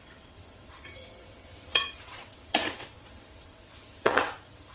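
A metal spoon clinking against a glass baking dish three times, sharp clinks with a short ring, as a spoonful of ground black pepper is tipped into the dish.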